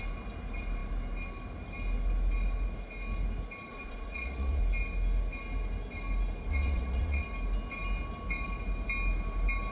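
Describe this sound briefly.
EMD GP50 diesel locomotive rumbling low at slow speed while a mechanical crossing bell rings steadily.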